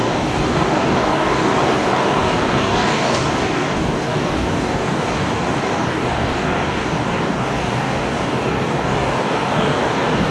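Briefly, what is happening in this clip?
Boeing 777's twin GE90 turbofan engines running at low thrust as the airliner rolls slowly along the runway: a steady jet rush with a low hum.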